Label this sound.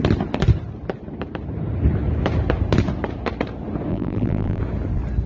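fireworks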